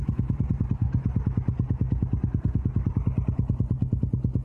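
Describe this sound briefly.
Sinnis Apache 125 motorcycle running loud through a Lextek carbon-tip exhaust with the baffle removed.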